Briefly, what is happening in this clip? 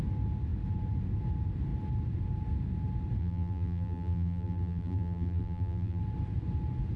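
Steady cabin noise inside a Boeing 787-8 descending on approach to land: a dense low rumble of airflow and engines, with a thin steady whine above it.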